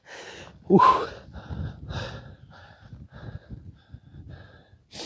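A person breathing hard from exertion on a steep rocky descent. There is a sharp gasping breath near the start and another near the end, with a short voiced grunt about a second in.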